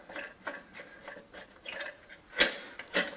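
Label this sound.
screwdriver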